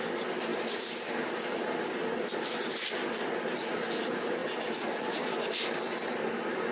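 Nylon fabric and drawstrings of a mukluk rustling and scraping in short, irregular scratches as the booted leg moves, loudest a little before the middle, over a steady low hum.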